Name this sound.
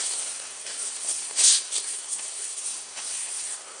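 insects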